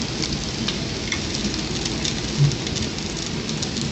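Jalebi batter frying in hot oil in a pan: a faint steady sizzle with scattered small pops and crackles, and a short dull thump about two and a half seconds in.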